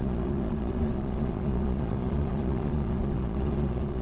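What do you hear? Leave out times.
Robinson R22 helicopter heard from the cockpit during an autorotation: a steady piston-engine and rotor drone.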